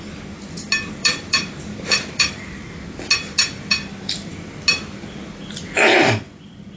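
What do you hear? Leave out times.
Fingers wiping and scraping ceramic dinner plates clean after a meal eaten by hand, with scattered sharp clicks and clinks against the china.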